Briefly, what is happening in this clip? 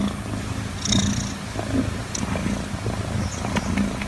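Maine Coon kitten purring, faint and steady, while being stroked on the head and chin.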